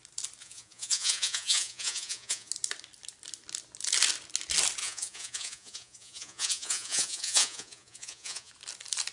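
Foil wrapper of a Pokémon trading card booster pack being torn open and crinkled in the hands, in several bursts of crackling.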